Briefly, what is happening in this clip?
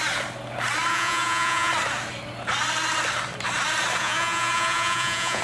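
Small electric gear motors of a radio-controlled tracked crawler, running on Huina 1550 excavator tracks, whining steadily as it drives. The pitch bends with speed, and the sound dips briefly a few times as the throttle is eased off.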